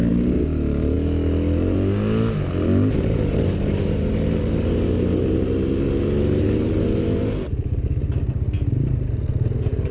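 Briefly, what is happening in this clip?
Off-road trail motorcycle engines revving up and down and running along, heard close from the rider's own bike.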